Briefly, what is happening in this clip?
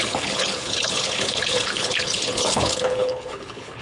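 Hands being washed under a running kitchen tap.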